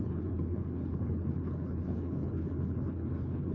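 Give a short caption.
Steady in-flight cabin noise of a Boeing 737-900ER, heard from a main-cabin seat: an even, loud low drone from the engines and the airflow over the fuselage, unchanging throughout.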